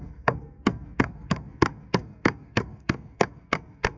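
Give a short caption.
Hammer driving fence staples into wooden posts to fasten page wire.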